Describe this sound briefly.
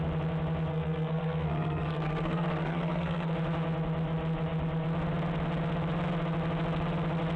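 Blade 350 QX quadcopter's four brushless motors and propellers whining steadily in flight, heard very close and loud from the camera mounted on the craft.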